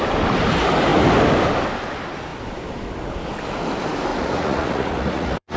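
Ocean surf washing and breaking close by, with wind buffeting the microphone. The wash swells louder about a second in, and the sound cuts out for an instant a little past halfway.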